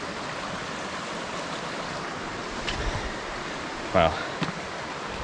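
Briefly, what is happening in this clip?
Steady rush of a shallow rocky river.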